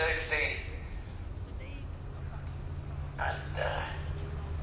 Jacksons Ln, Scarborough, UK - goldcup 2022 ... pre-race ... newcomers laps ...
the steve hensaw gold cup 2022 ... pre race ... newcomers laps ... dpa 4060s on t-bar on tripod to zoom f6 ...